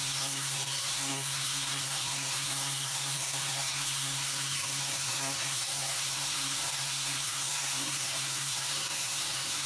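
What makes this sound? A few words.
RC helicopter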